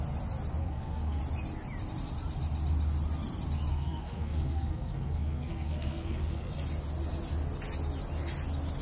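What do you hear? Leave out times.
Outdoor field ambience: a steady high-pitched insect drone with a few bird calls over a low rumble. Occasional soft clicks and a few slow, faint gliding tones come through.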